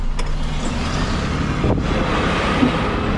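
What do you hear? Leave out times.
Refuse truck engine running steadily as the truck drives and pulls up.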